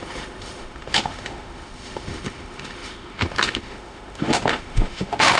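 Footsteps crunching over litter and debris and brushing through undergrowth: scattered sharp steps, then a longer rustling crunch near the end, the loudest sound.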